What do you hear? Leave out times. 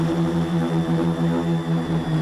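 Four MultiStar 2212 920kv brushless motors spinning 10x4.5 propellers on a 450-size quadcopter, heard from a camera mounted on its frame.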